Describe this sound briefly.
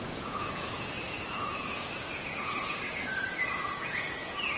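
Tropical forest ambience: a steady high drone of insects.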